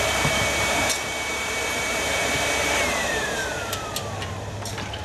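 A blower motor running with a steady whine and rush of air, switched off about three seconds in, its whine falling in pitch as it spins down, with a few light clicks near the end.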